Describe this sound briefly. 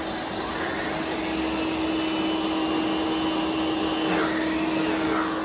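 Roboclean vacuum cleaner running with its mini power nozzle on an upholstered chair seat: a loud, steady rush and hum, with a whine that rises and falls in pitch as the nozzle is worked back and forth.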